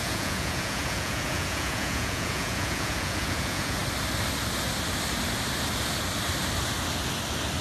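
Waterfall plunging through a rock canyon into a pool: a loud, steady rush of falling water.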